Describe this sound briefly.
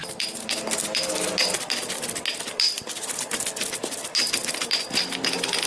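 Stone pestle knocking and grinding against a stone mortar (ulekan and cobek) as chilies, shallots, garlic and spices are worked into a paste.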